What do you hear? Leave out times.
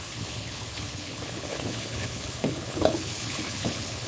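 Cut elephant ear (taro) stems frying in a pan of hot oil and spice paste as handfuls are dropped in.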